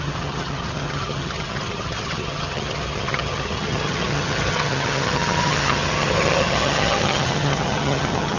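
Diesel locomotive (CP GP20C-ECO 2246) running as it approaches: a steady rumble under a broad hiss, growing somewhat louder about halfway through.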